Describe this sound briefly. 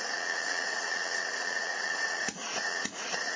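Coleman 321B gas lantern burner running with a loud, steady hiss and a steady high whistle. It is excessively loud because the burner screen inside the burner cap is missing.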